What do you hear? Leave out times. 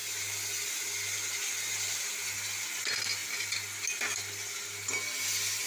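Arbi (taro root) pieces frying in oil in a metal kadhai, a steady sizzle.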